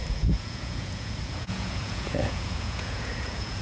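Two dull low thumps near the start from a handheld camera being jostled while carried over ground, under a faint steady high-pitched whine.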